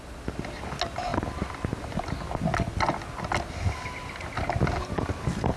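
Handling noise: irregular clicks, knocks and rubbing on the camera and handheld clip-on microphone over a low rumble, as the camera is moved from the scenery round to face the person.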